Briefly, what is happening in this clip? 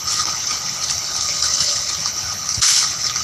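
A person moving through leafy undergrowth.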